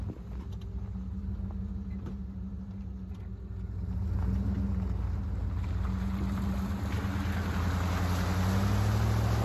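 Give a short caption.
4x4 off-road vehicle's engine running under load as it wades through lake water.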